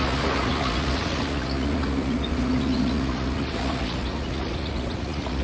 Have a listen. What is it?
Soundscapes > Nature
Catching the sunrise in Panormos Bay, Tinos, Greece. The morning bus can be heard leaving at the beginning. The seashore was about 15 meters from an Olympus LS-11 linear PCM recorder. Fishermen's boats can be heard returning to the bay from a faraway perspective. Some birds can be heard, along with gentle waves. This is a 16-bit stereo recording.